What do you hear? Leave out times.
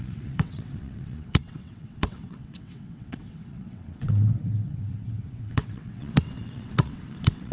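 Nike Jordan Hyper Grip 4P basketball bouncing.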